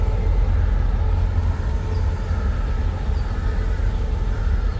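Steady low rumble and hum of a locomotive moving slowly into a railway yard.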